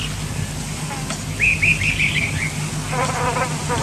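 Bush ambience: a steady low buzz under birds chirping, with a quick run of about six descending chirps about halfway through and another short call near the end.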